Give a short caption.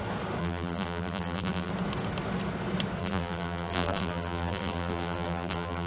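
Interior sound of an Isuzu Erga city bus on the move: the 4HK1 four-cylinder diesel drones steadily through the torque-converter automatic, with small clicks and rattles from the cabin.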